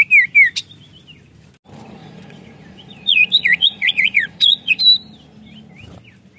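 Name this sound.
common iora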